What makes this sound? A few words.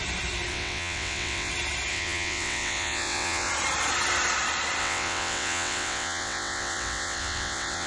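concrete grinder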